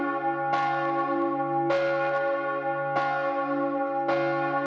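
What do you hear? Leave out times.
Large church bell, the Michael bell cast in 1950 by Georg Hofweber, swinging in full peal and heard from right beside it in the belfry.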